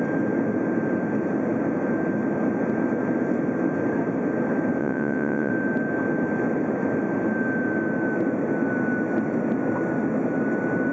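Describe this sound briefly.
Airbus A330's jet engines in flight, heard inside the passenger cabin.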